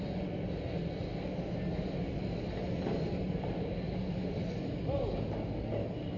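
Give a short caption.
1/10-scale radio-controlled race cars running laps on an indoor track: a steady wash of motor and tyre noise in a large hall.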